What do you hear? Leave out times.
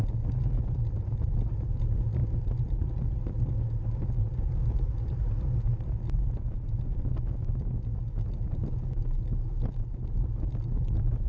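Road bike's rear tyre rolling over tarmac, picked up by a camera mounted by the rear wheel: a steady low road rumble and vibration.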